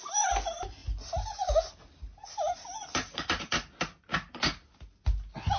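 A toddler's high-pitched voice in short bursts, squealing or giggling, with a run of clicks and knocks from wooden toy train track pieces being handled in the middle of the stretch.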